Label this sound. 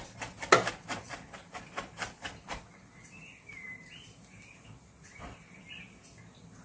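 knife chopping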